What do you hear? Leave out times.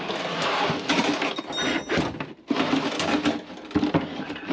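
Irregular knocks, clanks and scraping from hands-on work at a kitchen drain, with quieter gaps.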